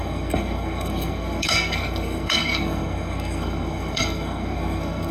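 Metal forks clinking against ceramic dinner plates as two people eat: three sharp clinks and one fainter one, spaced about a second apart.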